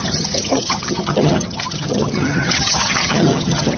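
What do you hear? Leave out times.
Wet trammel net being hauled by hand over the side of a small boat: water dripping and splashing off the mesh and line in irregular surges.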